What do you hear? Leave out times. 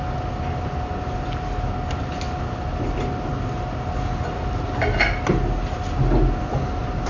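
Classroom room noise: a steady low rumble with a constant thin hum a little under 1 kHz, broken by a few faint clicks and knocks.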